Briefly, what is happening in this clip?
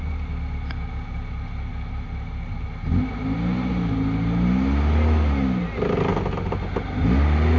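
Off-road 4x4 vehicle's engine revving under load, its pitch rising and falling in repeated surges as it works along the trail, over a steady low rumble.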